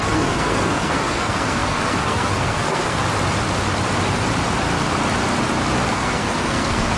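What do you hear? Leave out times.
Steady ambience of a shallow city stream: water running over rocks and small fountain jets in an even hiss, with a low rumble of road traffic underneath.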